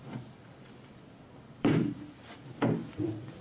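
Metal-cased Valeport RapidSV probe knocking as it is lifted out of a plastic tub of water and set down on a wooden table: one loud knock a little past halfway, then a second knock about a second later and a lighter one just after.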